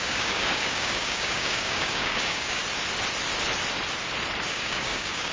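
Steady hissing rush of a dust storm heard from a moving vehicle, even and unbroken throughout.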